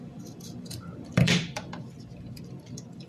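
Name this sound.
scissors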